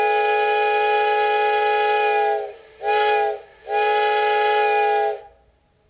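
Steam locomotive's chime whistle sounding a chord of several notes over a hiss of steam: one long blast, a short one, then another long blast.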